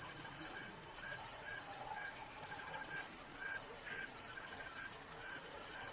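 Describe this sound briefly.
Night insects chirping steadily in short, high, repeated pulses.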